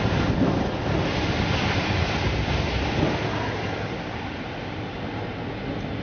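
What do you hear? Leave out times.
TGV high-speed train passing beneath at speed and running away down the line.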